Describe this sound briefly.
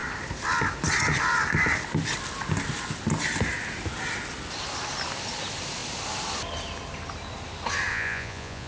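Crows cawing repeatedly.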